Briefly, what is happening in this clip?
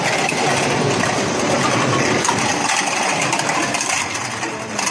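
Rotary bottle unscrambler running: small white plastic bottles clatter continuously against each other and the spinning stainless-steel turntable, a dense rattle of clicks over a steady machine hum.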